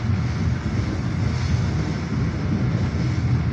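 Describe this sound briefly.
Steady rumble of an InterCity passenger train's wheels running on the track, heard from inside the coach.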